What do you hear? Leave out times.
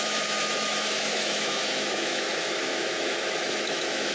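Tow boat's engine running steadily at speed, mixed with wind and the hiss of the boat's wake and spray.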